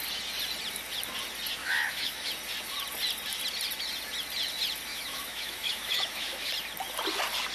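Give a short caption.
Wild outdoor ambience that changes abruptly at several edit cuts: birds calling over a dense high chorus.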